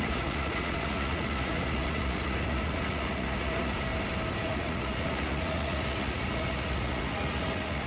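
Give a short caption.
Electric freight train with hopper wagons rolling through a station: a steady rumble of wheels on rail with a whine of several steady tones.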